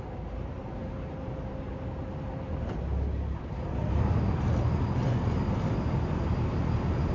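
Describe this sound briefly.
Vintage work boat's inboard engine running as the boat is manoeuvred away from the dock.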